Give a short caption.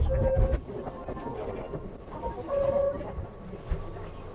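Electric train sounds from the cab of a Keihan 8000 series train.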